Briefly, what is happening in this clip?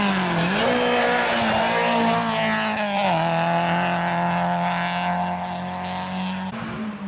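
Historic rally cars driven hard through tight bends.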